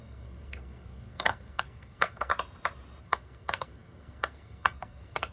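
Silicone pop-it fidget toy having its bubbles pressed and popped by fingers: an irregular run of a dozen or so sharp little pops, starting about a second in.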